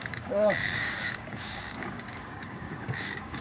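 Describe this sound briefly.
Fishing reel being cranked as a hooked fish is reeled in to the boat, with a fast whirring rattle over wind noise.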